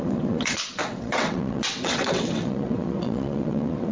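Several short, sharp crinkling crackles of plastic being handled and squeezed in the hands, clustered from about half a second to two and a half seconds in, over a faint steady hum.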